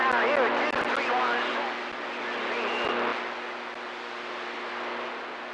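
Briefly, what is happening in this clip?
CB radio receiver on channel 28 putting out garbled, unintelligible voices through static, with several steady whistling tones underneath.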